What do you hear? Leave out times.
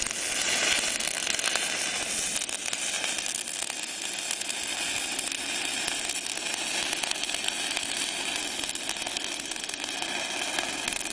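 Stick-welding arc from a 2.5 mm coated electrode at 150 A on a Dedra DESI200 inverter welder, burning steadily as a bead is run on steel tube: a continuous crackling hiss that holds without a break.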